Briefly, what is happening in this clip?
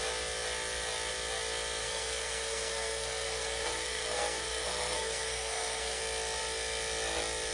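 Electric dog grooming clippers running with a steady buzz, the tone shifting as the blade works through the dog's coat.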